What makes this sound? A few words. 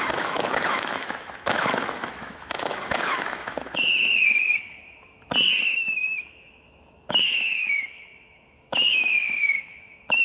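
firework barrage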